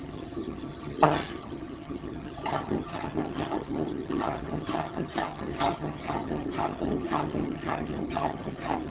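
Chef's knife slicing a yellow bell pepper into strips on a wooden cutting board: steady chopping knocks, about two to three a second, starting about two and a half seconds in. A single sharper knock comes about a second in.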